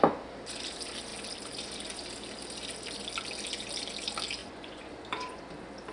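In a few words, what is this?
pouring water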